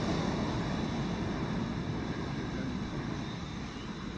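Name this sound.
wind noise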